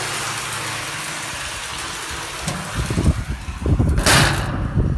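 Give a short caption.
A thin stream of well water pouring from an inlet pipe into a cistern, splashing steadily onto the water surface, with a faint low hum underneath.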